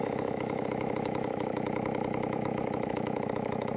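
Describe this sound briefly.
Vintage Dolmar CC 109 two-stroke chainsaw cutting through a large log.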